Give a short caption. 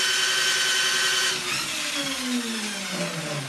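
Electric drill spinning a three-phase motor used as an alternator by its large pulley, the alternator's rectified output running a DC motor.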